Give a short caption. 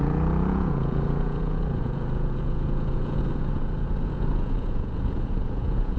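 Honda Rebel 1100 DCT's parallel-twin engine accelerating away.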